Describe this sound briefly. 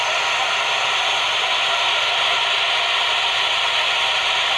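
Steady static hiss from a Cibi RCI-2950 CB transceiver's speaker, receiving an empty channel with the squelch open.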